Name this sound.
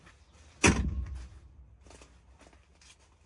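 knock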